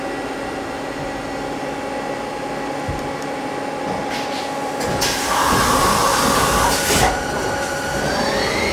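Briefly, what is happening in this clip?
Mazak CNC lathe starting its program: a steady machine hum.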